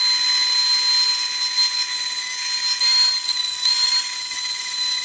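Mini rotary tool (pen grinder) running at high speed with a grinding stone bit pressed against the edge of a wooden block: a steady high-pitched whine whose pitch dips slightly a few times as the stone bears on the wood.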